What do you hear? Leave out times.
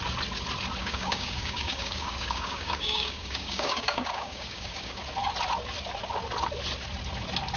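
Stainless steel tumblers being washed by hand in a sink: tap water running and splashing over them, with frequent sharp metallic clinks as the tumblers knock against each other and other steel dishes.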